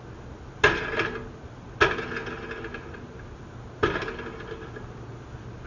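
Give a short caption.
Four sharp metallic clinks spaced unevenly, each ringing briefly before fading.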